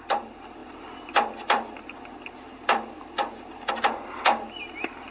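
Phone being handled and set down on a windowsill: about nine short, sharp clicks and taps at irregular spacing, over a faint steady hiss.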